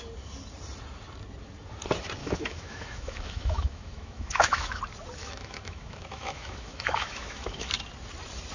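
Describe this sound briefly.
A hooked tench splashing at the surface in several irregular bursts as it is drawn into a landing net.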